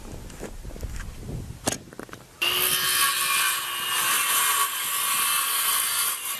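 Cordless circular saw cutting through a wooden board. It starts suddenly about two and a half seconds in, runs steadily for about four seconds and stops shortly before the end. A few light knocks from handling the board come before it.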